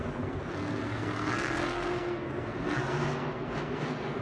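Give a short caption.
Monster truck's supercharged V8 engine revving hard during a freestyle run, its pitch climbing and dropping again and again as the driver works the throttle over the jumps.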